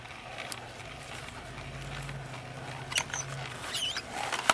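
Omega VRT330 vertical slow juicer running, a steady low motor hum, with a few sharp crackles about three seconds in as the auger crushes leafy greens.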